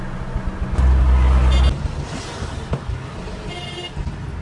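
Truck engine and road noise running steadily, with a loud low rumble lasting about a second, starting about a second in. Near the end comes a short toot.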